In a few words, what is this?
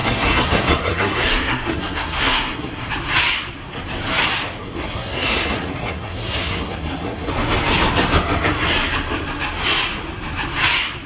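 steam train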